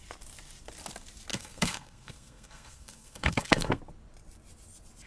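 Molded baking soda shapes crushed and crumbled by hand, giving dry, gritty crunches: a few scattered cracks early, then the loudest run of crunching about three seconds in.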